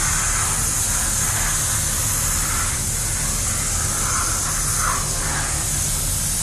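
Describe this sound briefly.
Gravity-feed compressed-air paint spray gun hissing steadily as the trigger is held.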